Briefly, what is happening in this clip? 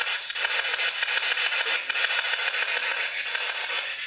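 Radio static: a steady hiss with a fast, even flutter running through it and a thin high whine above.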